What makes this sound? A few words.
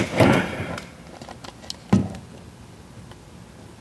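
rustling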